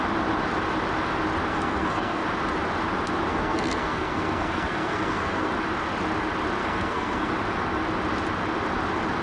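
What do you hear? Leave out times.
Steady road noise of a car driving in highway traffic: a constant rush of tyres and engine with a low steady hum.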